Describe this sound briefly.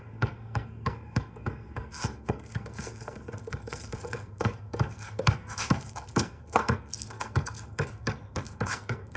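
Basketball dribbled on a concrete driveway.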